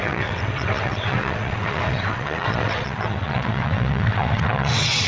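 Leaves and stems rustling and snapping against someone pushing through dense undergrowth, a busy crackle of small brushes and clicks. About four and a half seconds in, the sound switches abruptly to a steady high hiss.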